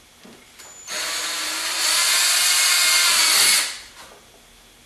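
Power drill with an eighth-inch bit drilling a pilot hole through the Corvette's rear deck for a spoiler mount. The motor whines steadily for about three seconds. It gets louder partway through, then stops.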